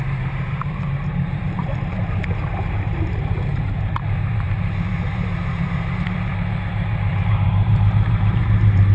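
Low, steady mechanical hum heard underwater beside a ship's hull, growing louder over the last few seconds, with a few faint clicks.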